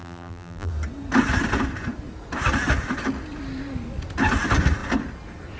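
Auto-rickshaw engine being cranked over and over, turning over in short bursts about every second and a half without catching.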